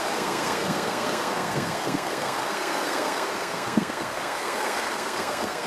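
Steady rushing wind-and-water noise, with a few short low gusts of wind buffeting the microphone.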